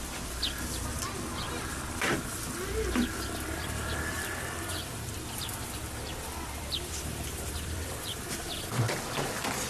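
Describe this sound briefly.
Flatbread cooking on a dry iron griddle over a wood fire: a steady low sizzle and crackle, with scattered small clicks and knocks as the bread is handled.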